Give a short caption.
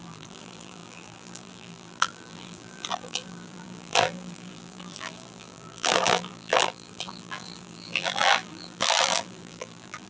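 Water sloshing and splashing as small eels are handled in a metal basin and released into a muddy pond. It comes in a handful of short splashes.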